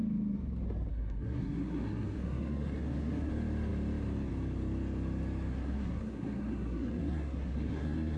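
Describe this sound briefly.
2019 Polaris Sportsman XP 1000 ATV's twin-cylinder engine running under throttle while riding, its pitch rising and falling as the throttle is worked.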